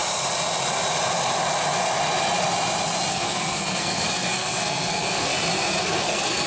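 Twin rear-mounted jet engines of an MD-80-series airliner running steadily at taxi power as it turns onto the runway: a steady rush with a thin, high turbine whine.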